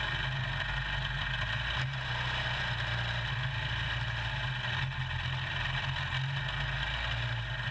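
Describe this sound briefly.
A small race car's engine idling steadily while the car sits stopped.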